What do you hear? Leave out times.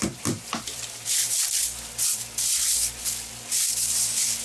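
Thin plastic bag crinkling and rustling in rubber-gloved hands as seafood is bagged and the bag's neck twisted, a quick string of short crackles.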